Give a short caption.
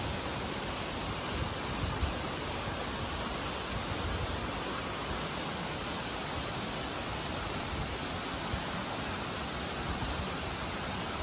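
Steady rush of water flowing over rocks from a stream and waterfall, with occasional low thumps.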